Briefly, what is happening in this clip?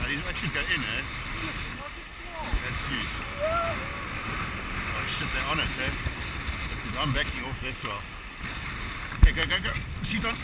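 Wind buffeting the microphone and water rushing and splashing around a Hobie sailing catamaran under way, with scattered sharp slaps and knocks.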